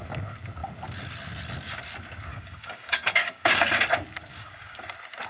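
Spinning fishing reel clicking as a hooked fish is played on the rod, over a low rumble. A short, louder rush of noise comes a little after halfway through.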